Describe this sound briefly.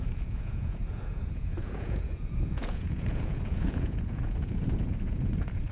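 Heavy wind buffeting on a helmet camera's microphone as a mountain bike rolls fast down a dirt trail, with a steady low rumble from the tyres on dirt. A few sharp knocks from the bike over bumps.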